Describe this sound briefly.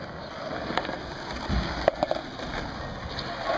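Skateboards rolling on asphalt and knocking on a plywood ramp.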